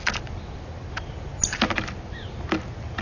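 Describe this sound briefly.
Northern cardinal at a seed dish: a run of short, sharp, high chip notes and clicks.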